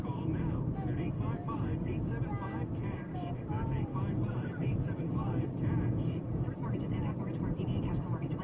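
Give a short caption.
Steady road and engine noise inside a moving car's cabin, with faint, indistinct talk over it.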